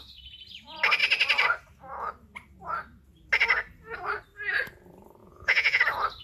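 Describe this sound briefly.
Frogs calling from a pond.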